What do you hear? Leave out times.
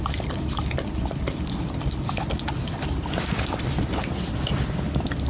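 Dog licking a person's mouth and chin close up: a string of soft, irregular licking clicks and smacks.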